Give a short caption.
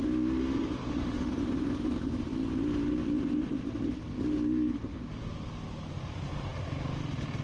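Single-cylinder two-stroke engine of a 2019 Beta 300RR Race Edition enduro bike, heard from the bike itself while it is ridden on a dirt trail.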